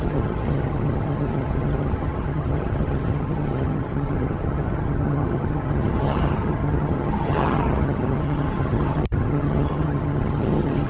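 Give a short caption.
Car driving on a road: a steady low rumble of engine and tyre noise, with five short whooshes of vehicles passing by.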